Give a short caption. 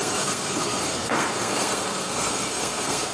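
Chef's knife slicing through a raw potato and knocking on a plastic cutting board, with a few sharp taps as the blade reaches the board, over a steady background hiss.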